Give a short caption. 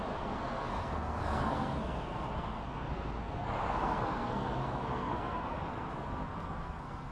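Road traffic: cars passing one after another, their tyre and engine noise swelling and fading several times over a continuous hum of traffic.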